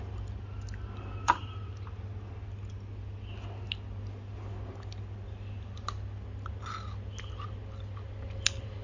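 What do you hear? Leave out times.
Close-up chewing and crunching: someone eating, with irregular crisp crackles and clicks. A steady low hum lies underneath.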